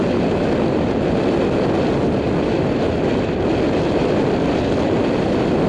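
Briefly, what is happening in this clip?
Steady rush of wind buffeting the microphone of a camera on a road bike at speed, mixed with tyre and passing-traffic noise.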